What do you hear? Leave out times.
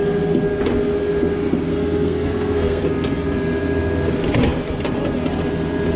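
Takeuchi TB260 mini excavator's diesel engine running steadily under work, with a constant drone and a higher whine.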